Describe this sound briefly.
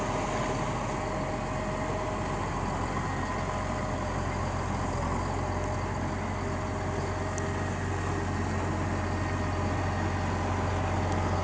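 Diesel engine of a Komatsu motor grader running steadily as the grader plows snow.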